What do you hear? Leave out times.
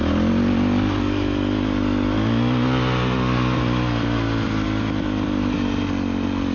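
Yamaha YZ450F dirt bike's four-stroke single-cylinder engine running under way, its revs rising and falling with the throttle.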